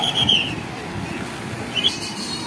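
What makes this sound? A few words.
whistle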